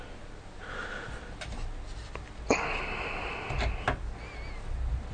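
A long, wheezy sniff through a stuffed-up nose, lasting over a second, about two and a half seconds in. It comes among a few small clicks of a screwdriver and fingers working inside a metal computer case.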